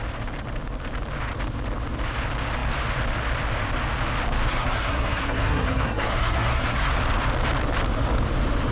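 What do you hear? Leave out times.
Road noise of a car driving on a freeway: steady tyre and wind noise over a low rumble.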